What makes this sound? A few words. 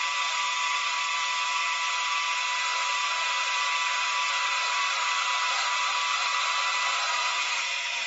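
metal lathe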